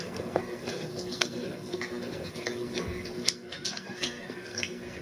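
Eating sounds of people eating rice and dried fish by hand: irregular wet mouth clicks and smacks while chewing, with a few fingertip taps on the plates, over a steady low hum.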